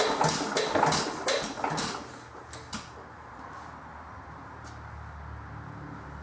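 1914 Economy Model D single-cylinder hit-and-miss engine running with a quick, regular knocking of about three beats a second, which dies away about one and a half seconds in as the engine stops. A couple of lone clicks follow, and a low steady hum comes in near the end.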